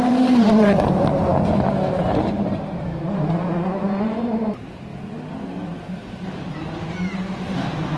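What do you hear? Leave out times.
Rally car engines revving hard, the pitch climbing and dropping again and again.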